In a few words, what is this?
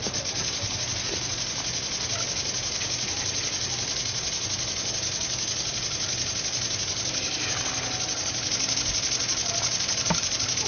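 insects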